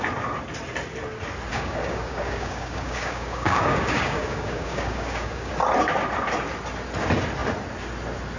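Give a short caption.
Bowling alley din.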